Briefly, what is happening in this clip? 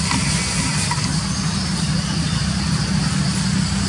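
Forest ambience: a steady low engine-like hum under a constant high insect drone, with scattered small clicks and crackles.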